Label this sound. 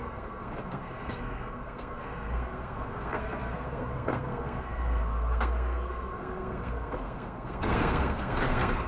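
bus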